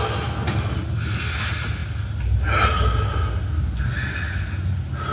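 A man breathing hard, catching his breath after jumping rope, with a breath about every second and a half. A steady low hum runs under it.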